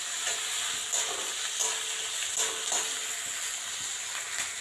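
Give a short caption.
Food sizzling as it fries in a steel kadai, with a metal spatula scraping and knocking against the pan in quick, irregular strokes.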